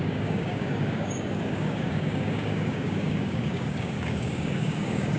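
Steady outdoor road traffic noise: a constant low rumble with no separate events standing out.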